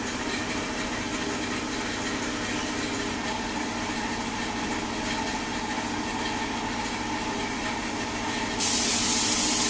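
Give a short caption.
A steady machine hum.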